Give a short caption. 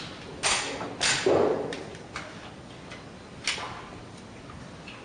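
Scattered sharp metallic clicks and clacks of .45 ACP pistols being loaded and handled.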